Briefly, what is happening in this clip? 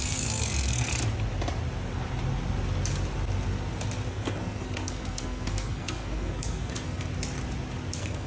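Bicycle chain running over a 9-speed ZTTO cassette and rear derailleur as the pedals are turned by hand, with scattered sharp clicks from the drivetrain over a steady low hum.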